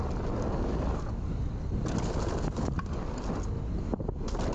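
Wind buffeting an action camera's microphone during a fast mountain-bike run, with tyres rolling over dry dirt. The bike clatters over bumps in short bursts about two seconds in and again near the end.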